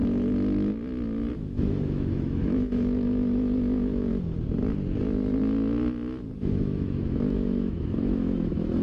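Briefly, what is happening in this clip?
Dirt bike engine under way on a rough trail, its pitch rising and falling over and over as the throttle opens and closes.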